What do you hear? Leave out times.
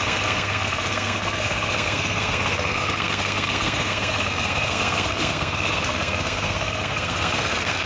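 VST power tiller's engine running steadily while its rotary tiller works through grassy soil.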